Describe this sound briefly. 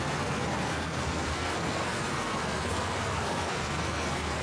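Steady loud rushing noise, like fast-flowing water.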